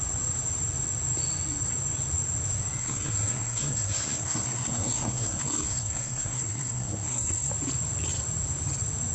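Steady high-pitched drone of insects, unbroken throughout, over a low even rumble, with a few faint clicks and rustles around the middle.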